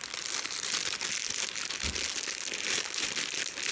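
A shiny foil pack of Crazy Bones crinkling and crackling irregularly as it is worked open by hand.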